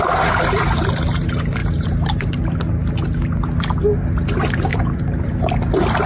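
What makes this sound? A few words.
water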